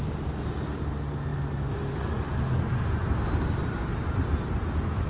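City bus running, heard from inside the passenger cabin: a steady low rumble with short low humming tones that come and go, and a faint high whine.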